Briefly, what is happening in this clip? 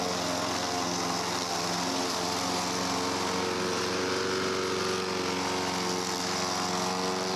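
Radio-controlled petrol rotary lawn mower running steadily as it drives itself through tall grass, the engine and blade cutting.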